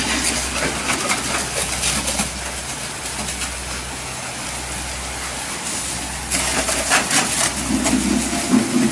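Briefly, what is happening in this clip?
Water jet from a hose hissing against a lorry's cab over a steady low engine hum.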